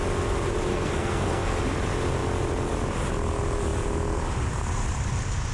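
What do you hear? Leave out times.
A Tony Kart's four-stroke engine at racing speed, its note climbing steadily along the straights and dropping off briefly several times as the throttle is lifted for corners. Heavy wind rumble sits on the onboard microphone throughout.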